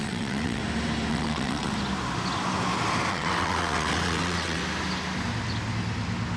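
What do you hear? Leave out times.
MCI transit coach with a Detroit Diesel Series 60 engine.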